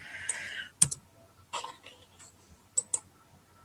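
A few faint clicks from a computer mouse or keys, scattered: one pair about a second in, another near two seconds, and another near three seconds.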